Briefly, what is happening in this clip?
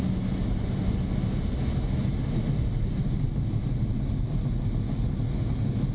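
Cockpit noise of a two-seat MiG-29 fighter in flight: a steady rushing drone with a low, even hum.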